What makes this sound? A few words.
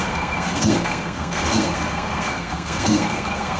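lathe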